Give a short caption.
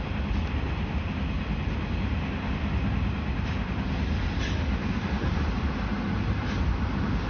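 Taiwan Railways passenger train running along the track: a steady low rumble with a few faint clicks.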